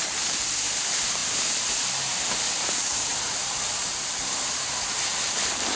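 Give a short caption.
Dry humic acid granules (Humic DG) pouring in a steady stream from the bag into the hopper of a broadcast spreader: a continuous even hiss of granules falling onto the growing pile.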